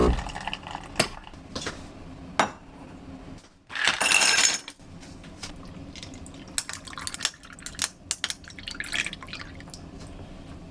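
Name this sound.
espresso machine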